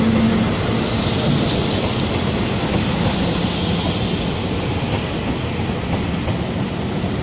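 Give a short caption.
Passenger train of blue coaches with the DT668 steam locomotive coupled behind, rolling past on the rails.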